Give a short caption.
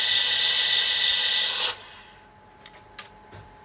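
Sound decoder in a Märklin E63 model locomotive playing its electric-locomotive running sound through the small onboard speaker.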